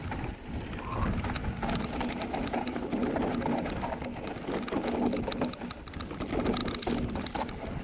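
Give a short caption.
Mountain bike riding fast downhill on a dirt trail: tyres rolling over dirt and stones with the bike rattling over the bumps, and wind buffeting the microphone.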